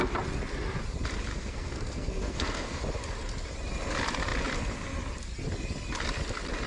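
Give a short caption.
Steady wind rush on the microphone of a camera riding a mountain bike fast down a dirt trail, mixed with tyre and trail noise from the bike.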